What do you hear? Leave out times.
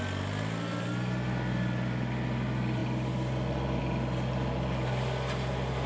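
Kubota BX2370 compact tractor's three-cylinder diesel engine running steadily at working speed. Its note dips and recovers several times as the front-loader bucket pushes into the dirt and takes load.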